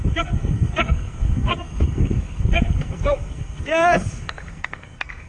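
Short, untranscribed shouted calls from people on a training field come about every half second, with a longer, louder shout about three and a half seconds in. A few sharp knocks follow, with wind rumbling on the microphone throughout.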